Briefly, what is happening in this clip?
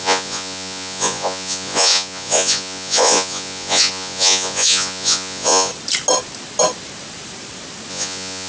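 Eating fried instant noodles into a clip-on microphone: chewing.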